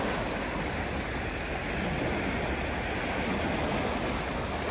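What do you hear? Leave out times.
Gentle sea surf.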